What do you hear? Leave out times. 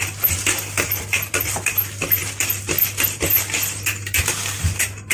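Wooden rolling pin pushed back and forth over cookie dough sandwiched between plastic bags.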